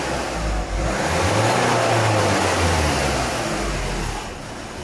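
Ford C-Max 1.6 TDCi four-cylinder diesel engine revved with a blip of the throttle. It rises from about a second in and falls back toward idle near the end. The blip is meant to provoke the hunting idle caused by a missing injection on the third cylinder.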